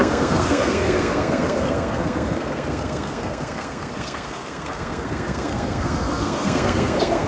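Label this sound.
street noise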